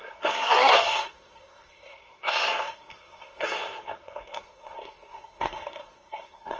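A clear plastic bag being handled and crinkled: a few rustling bursts, the loudest about half a second in, then lighter crackles.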